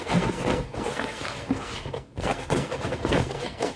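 A cardboard parcel being handled and opened on a table: a string of irregular knocks, taps and scrapes on the box, the loudest right at the start.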